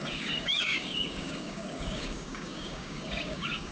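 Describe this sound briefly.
Outdoor birdsong: assorted small birds chirping and calling in short high notes scattered throughout.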